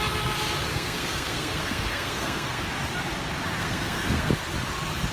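Distant road traffic of motorbikes and cars, with wind buffeting the microphone. A brief gust stands out near the end.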